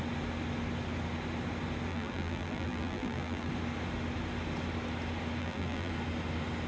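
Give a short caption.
Steady cabin noise inside a Boeing 737-800 in flight: the drone of its CFM56-7B jet engines mixed with rushing airflow, with a strong low hum and a steady tone beneath it.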